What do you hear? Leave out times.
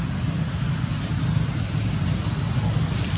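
Steady low outdoor rumble, like wind on the microphone or distant traffic, with a few faint, brief high crackles scattered through it.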